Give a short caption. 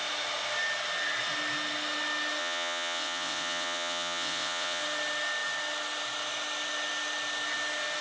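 CNC router's electric spindle spinning up.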